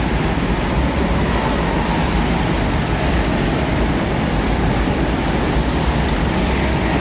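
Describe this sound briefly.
Go-karts racing around an indoor track: a loud, steady din of kart engines with no break, with faint rising and falling engine notes in it.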